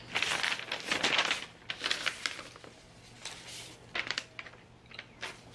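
Sheets of printer paper rustling and flapping as they are handled, in several short bursts.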